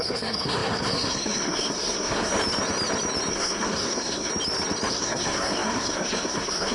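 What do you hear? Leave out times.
Rail patrol motor car running along the track: its engine and steel wheels on the rails make a loud, continuous mechanical noise.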